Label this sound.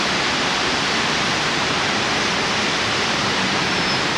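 creek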